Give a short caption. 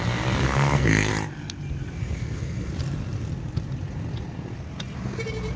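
Steady rumble of road traffic with passing engines.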